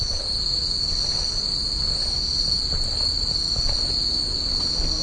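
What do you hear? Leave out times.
Evening insects calling: one steady high-pitched trill.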